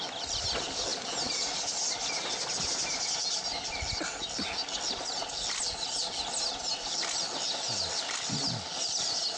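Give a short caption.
Outdoor wildlife ambience: a dense, continuous high-pitched chirping chorus.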